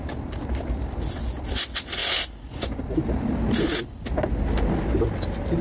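Compressed air hissing in several short bursts from an air-hose chuck, inflating the inner tube of a small cart tyre, with a few clicks and a steady low rumble underneath.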